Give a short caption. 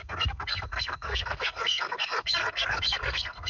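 Chukar partridges calling: a long, fast run of repeated clucking notes.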